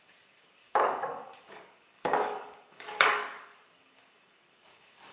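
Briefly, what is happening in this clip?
Food preparation by hand.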